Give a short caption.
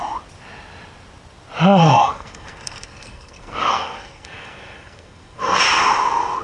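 A climber's hard breathing close to the microphone from the effort of climbing.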